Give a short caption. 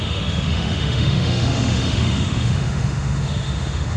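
Steady rumble of road traffic.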